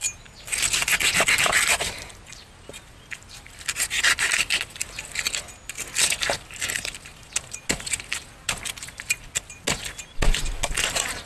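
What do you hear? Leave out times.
Large knife sawing through a whole fish on a wooden chopping board, cutting it crosswise into steaks.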